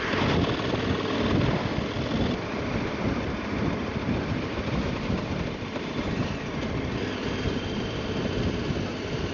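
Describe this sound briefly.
KTM Super Adventure's V-twin engine running steadily while riding at moderate speed, heard under heavy wind and road rush on the onboard camera's microphone.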